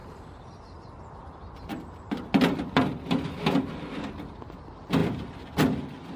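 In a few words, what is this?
ice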